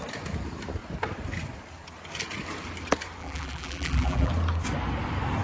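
Phone handling noise: scrapes and a few sharp clicks as the phone is worked through a narrow gap between boards, with a low rumble that swells from about four seconds in.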